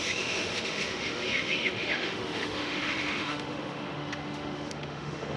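Steady noise of a motor vehicle running, with a low steady hum joining in the second half.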